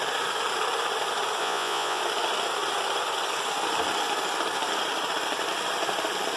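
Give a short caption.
iRobot Roomba Discovery 4210 robotic vacuum cleaner running on a laminate floor: a steady whir from its vacuum fan, brush motors and spinning brushes.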